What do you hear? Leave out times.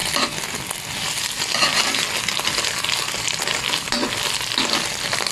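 Egg sizzling as it fries in oil in a wok, cooked until browned, with a spatula scraping through it and a few sharp clicks as it knocks the pan.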